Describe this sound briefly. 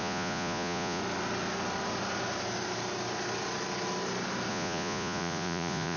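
Detroit Diesel 6V-92GDTA two-stroke V6 diesel engine of a 300 kW standby generator set running steadily under heavy load, about 274 kW on its meter.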